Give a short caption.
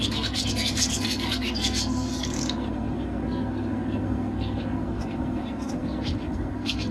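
Small birds chirping in quick runs of short, high calls, over a steady low hum.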